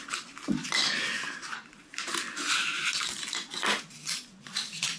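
Pieces of foam board handled and fitted against each other: rubbing, creaking and light tapping, with two sharp clicks, about a second in and just before four seconds.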